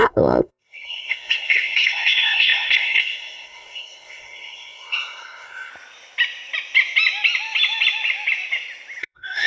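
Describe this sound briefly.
Horses whinnying.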